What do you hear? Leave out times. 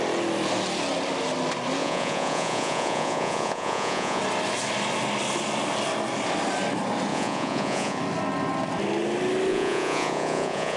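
A pack of dirt-track super trucks (pickup-bodied race trucks) racing, several engines running at once, their pitches rising and falling as the trucks go by and through the turns.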